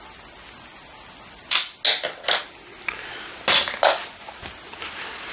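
A 3D-printed PLA toy crossbow being shot, with a pencil as its bolt: sharp snaps and clacks in two clusters about two seconds apart.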